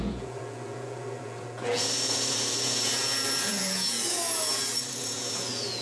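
Table saw ripping a solid cherry board, the cut finishing early on, then the saw running on with a high whine that drops in pitch near the end as it winds down.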